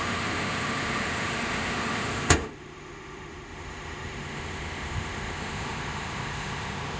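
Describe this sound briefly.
2011 Toyota Vios 1.5's four-cylinder VVT-i petrol engine idling steadily with the bonnet open.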